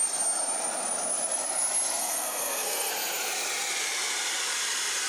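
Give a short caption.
Model jet's small kerosene-burning turbine engine running with a steady rush and a thin, very high whine.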